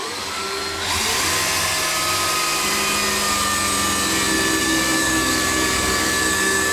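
Handheld power drill running a countersink bit into a wooden cabinet door, cutting a countersunk screw hole. The motor whine steps up about a second in, then holds steady.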